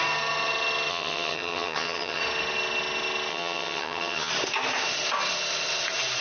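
Powered shop press running with a steady machine hum as its ram pushes down on a Horton fan clutch pulley, pressing the bearing out. Several sharp metallic clicks and knocks come around the middle, and the hum's low note shifts near the end.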